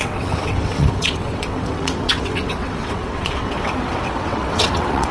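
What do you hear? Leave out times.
Close-up eating sounds: biting and chewing king crab meat and corn on the cob.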